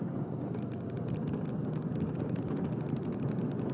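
Go-kart engine running steadily while the kart drives around the track, heard from on board.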